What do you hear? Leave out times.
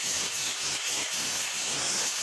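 Pressure cooker whistling: steam jets out of its weight valve in one loud, steady hiss, the sign that the cooker has built up full pressure.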